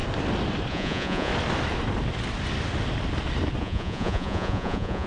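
Wind buffeting the microphone: a steady, loud low rumble with a hiss above it.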